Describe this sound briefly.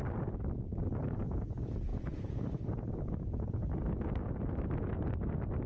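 Steady wind buffeting on the microphone of a camera moving downhill at skiing speed, a loud, rushing roar with no break.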